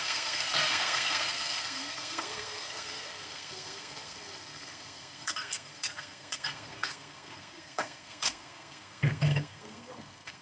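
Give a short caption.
Spiced tomato masala frying in a metal kadai.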